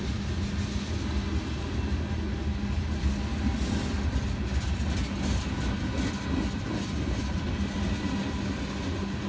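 Freight cars, tank cars and covered hoppers, rolling past steadily: a continuous rumble of steel wheels on the rails, with scattered clicks of the wheels over the rail joints.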